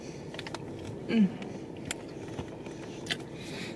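A woman chewing a bite of soft cookie with a few faint mouth clicks, and a short falling 'mm' of approval about a second in, over the steady low background noise of a car cabin.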